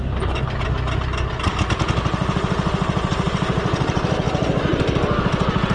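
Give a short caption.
Small engine of a John Deere garden tractor idling.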